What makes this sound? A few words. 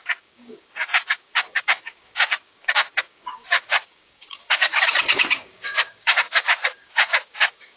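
babbler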